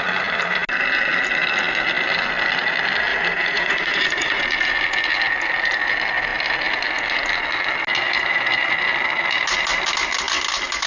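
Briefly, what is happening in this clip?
Many marbles rolling down the grooves of a carved wooden zigzag marble-run slope, a steady dense rolling clatter.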